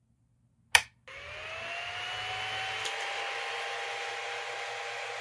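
A sharp click, then a small motor whirring up to speed, its pitch rising and then holding steady, before cutting off abruptly.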